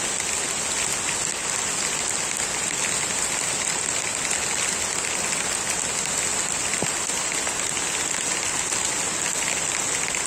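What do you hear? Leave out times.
Steady rain, pattering with frequent sharp ticks of drops.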